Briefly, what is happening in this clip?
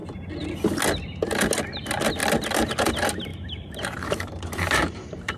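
Plastic toy side-loader garbage truck and toy wheelie bins handled on asphalt.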